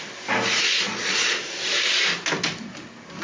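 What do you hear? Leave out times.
Household cleaning and tidying sounds.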